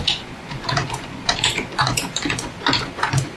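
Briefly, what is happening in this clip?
Fast touch-typing on a Logitech MK850 wireless membrane keyboard: a rapid, unbroken run of keystroke clicks, loud.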